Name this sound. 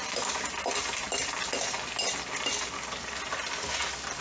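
sizzling pan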